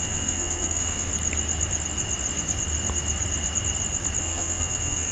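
Steady high-pitched insect trill, pulsing quickly and evenly, over a low background hum.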